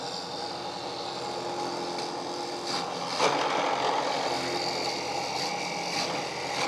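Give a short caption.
Benchtop drill press running, its 3/8-inch bit boring through knotty alder blocks.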